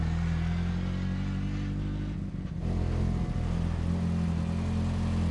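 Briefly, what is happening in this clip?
BAC Mono single-seater's four-cylinder engine running steadily at low revs as the car rolls along.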